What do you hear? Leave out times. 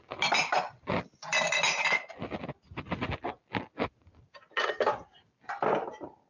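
Ceramic mugs and dishes clinking and clattering in an irregular run as they are shifted about in a kitchen cupboard.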